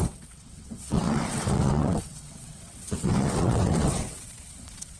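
Flames flaring up through a wire grill basket over a charcoal grill: three low whooshes, each about a second long and about a second apart.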